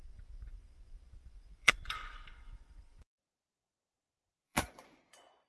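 Handgun shot, followed about a quarter second later by a second report with a ringing tone, over wind rumble on the microphone. After a sudden cut to silence, another pistol shot comes about four and a half seconds in, with a short echo.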